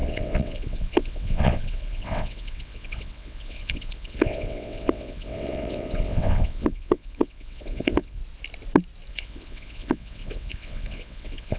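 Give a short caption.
Underwater sound heard through a camera's waterproof housing: a low, muffled rumble of moving water with scattered sharp clicks and knocks, several of them loud.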